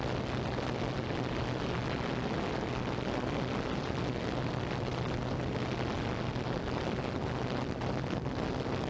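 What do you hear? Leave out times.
Drone's electric motors and propellers running with a steady, unbroken hum, heard through the onboard camera's microphone, with wind rushing over the mic.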